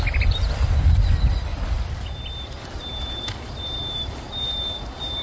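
Outdoor ambience: a low rumble, with a few short bird chirps at the start. From a little past two seconds in, a high, steady note repeats evenly, about three times every two seconds.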